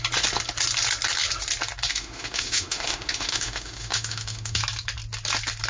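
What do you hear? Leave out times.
Foil booster-pack wrapper crinkling in the hands and being torn open across the top, a continuous crackle with sharp snaps.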